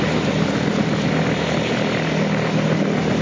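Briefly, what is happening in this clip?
Bell UH-1H Huey helicopter running steadily on the ground, its turboshaft engine and turning main and tail rotors holding an even, unchanging sound.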